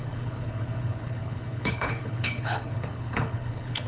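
Several sharp knocks and clinks of a kitchen knife on a wooden cutting board and metal, two of them with a brief metallic ring, starting a little under two seconds in. Underneath is the steady hum of a range-hood vent fan.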